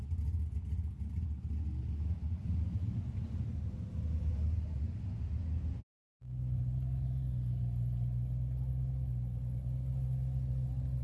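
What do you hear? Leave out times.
Deep, lumpy rumble of drag cars' engines idling in the staging lanes.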